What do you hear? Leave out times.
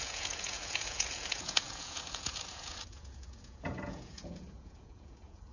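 Oyster pancakes in egg batter frying in oil in a nonstick pan: a steady sizzle full of small crackling pops.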